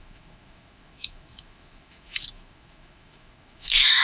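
A few faint, sharp clicks in an otherwise quiet room: one about a second in, a lighter one just after, and a short cluster a little past the halfway point.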